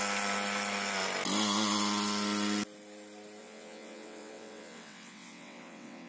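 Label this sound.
brushcutter engine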